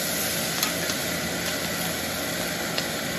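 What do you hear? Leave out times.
Horumon (offal) sizzling steadily on a flat iron teppan griddle, over a steady low hum from the kitchen.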